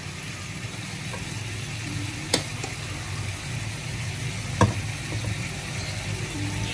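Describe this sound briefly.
Parboiled basmati rice being spooned into a nonstick pot over a steady low hiss.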